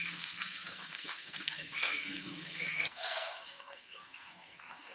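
Battered paneer pakoras deep-frying in hot oil in a kadai: a steady sizzle with scattered crackles.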